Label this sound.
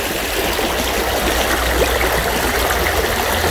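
stream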